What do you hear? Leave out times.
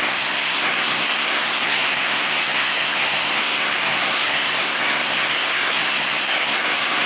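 Waterfall rushing: the steady hiss and roar of water plunging down a tall, narrow drop.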